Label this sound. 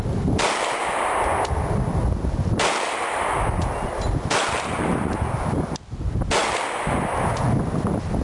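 pistol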